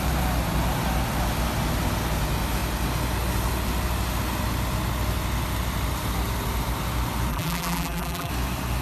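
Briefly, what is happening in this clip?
Heavy diesel engines of Indo Farm tractors and a combine harvester running hard under load as the tractors tow the combine out of soft ground where it got stuck.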